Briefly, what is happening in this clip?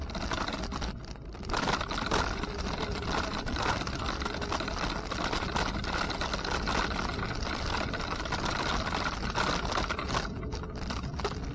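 Steady loud rumble and rushing noise from wind on the microphone while riding.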